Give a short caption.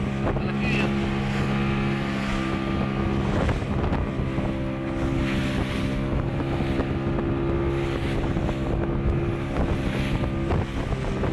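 Small fishing boat's outboard motor running steadily at speed, with the hull slapping through choppy waves, spray, and wind buffeting the microphone.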